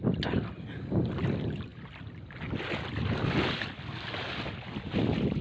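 Wind buffeting the microphone over water sloshing, swelling and easing in irregular gusts.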